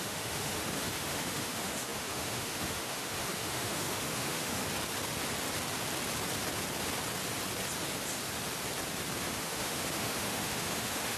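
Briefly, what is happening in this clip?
A steady, loud hiss with no pitch to it, even throughout.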